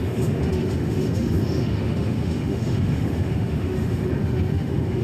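Inside a moving car's cabin: a steady low rumble of engine and road noise, with a faint steady hum.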